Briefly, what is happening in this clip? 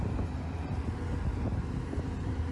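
Bulldozer's diesel engine running loud and steady.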